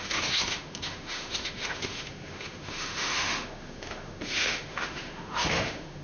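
Handling noises: white foam packing blocks scraped and shuffled across a table while a car head unit is moved about on them, in a string of short rustles and scrapes. A sharper knock about five and a half seconds in is the loudest sound.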